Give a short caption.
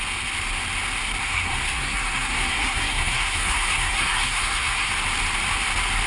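Sidecar motorcycle riding at road speed: a steady low engine rumble under a thick rush of wind noise on a helmet-mounted camera.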